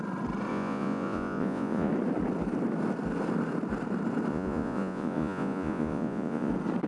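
Motorcycle engine running under way in city traffic, mixed with a steady rush of wind noise on the microphone.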